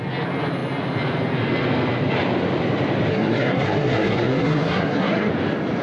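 Twin-engine jet airliner passing low overhead, a steady engine roar that swells to its loudest about three and a half seconds in and eases slightly near the end.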